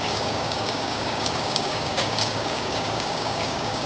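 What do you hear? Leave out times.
Pieces of raw chicken sizzling in hot oil in a wok.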